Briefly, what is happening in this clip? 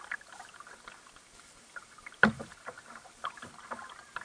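Double-bladed kayak paddle strokes dipping into sea water, with irregular small splashes and drips running off the blades.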